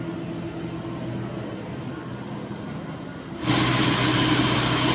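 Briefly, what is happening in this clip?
Diesel engine of a Liebherr A 934 C wheeled material handler idling steadily.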